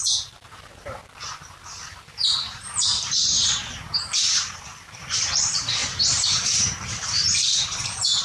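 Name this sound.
animal calls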